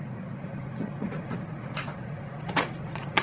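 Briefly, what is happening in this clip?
A steady low hum.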